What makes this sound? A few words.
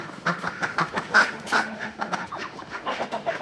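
duck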